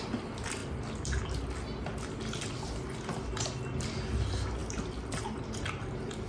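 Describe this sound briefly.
Two people chewing mouthfuls of rice and curry eaten by hand, close to the microphone: a continuous run of soft, irregular chewing clicks and wet mouth sounds, with small squelches of fingers working rice on steel plates. A faint steady hum runs underneath.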